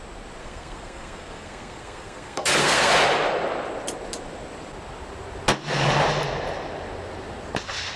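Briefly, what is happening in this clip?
Handgun shots at an engine-block target.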